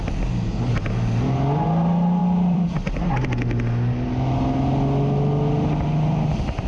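Diesel pickup truck engine accelerating hard, heard from inside the cab: the engine note climbs, dips briefly about two and a half seconds in, then climbs steadily again before falling off near the end.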